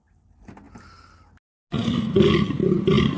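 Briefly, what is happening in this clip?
Zebra calling.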